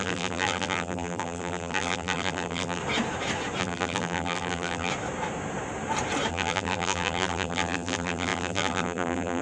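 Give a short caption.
Wire hand whisk beating egg white and sugar in a plastic bowl, a fast steady clatter of wires against the bowl, as hot agar-agar is mixed into the foam.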